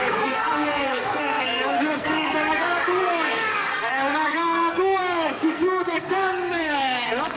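Only speech: a man's raised voice commentating without a break through the sprint finish.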